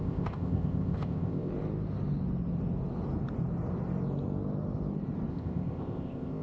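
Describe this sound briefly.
Street traffic: vehicle engines running close by, a steady low hum over road noise.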